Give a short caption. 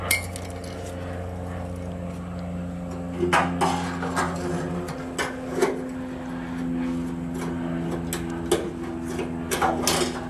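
Sharp metal clinks and knocks as a new fuel sending unit is worked into the gas tank's opening and its lock ring fitted.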